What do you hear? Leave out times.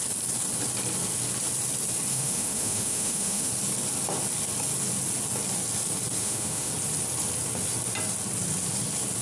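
Chopped onions sizzling steadily in melted butter in a nonstick kadhai while a wooden spatula stirs them, with a few light taps of the spatula against the pan.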